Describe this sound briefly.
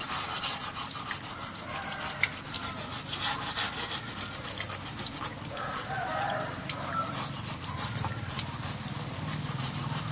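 A sponge scrubbing a small turtle's wet shell in quick back-and-forth strokes.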